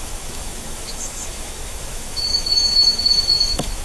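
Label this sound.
songbird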